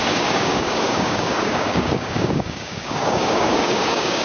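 Sea surf: waves breaking and washing up the beach, with wind on the microphone. There is a brief lull in the wash about two and a half seconds in.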